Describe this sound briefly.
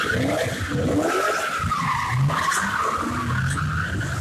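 Cars spinning donuts: tyres squealing in a continuous wavering screech while the V8 engines rev up again and again.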